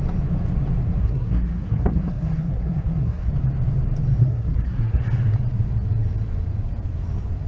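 Truck being driven, heard from inside the cab: a steady low rumble of engine and road noise.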